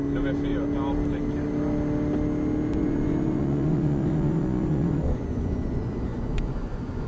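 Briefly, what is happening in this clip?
Volkswagen Golf VII GTI's turbocharged 2.0-litre four-cylinder heard from inside the cabin under acceleration, its note rising slowly.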